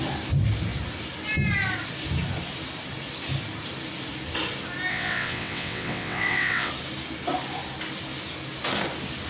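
Domestic cat meowing three times, each meow short and falling in pitch, with a few sharp knocks in between, the loudest just before the first meow.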